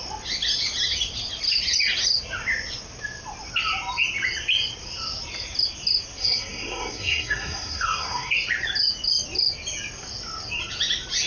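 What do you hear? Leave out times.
Several birds chirping and calling.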